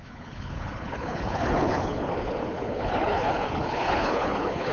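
A steam-hauled passenger train passing close by: the sound builds over the first two seconds as the locomotive comes level, then holds as a steady rumble of the coaches' wheels on the rails.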